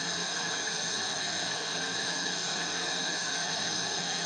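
Propane-oxygen lampworking torch flame hissing steadily.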